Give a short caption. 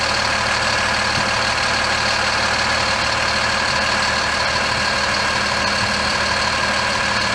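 Mercedes-Benz MBE 900 7.2-litre inline-six turbo diesel of a Freightliner M2 106 crane truck running steadily, most likely at idle.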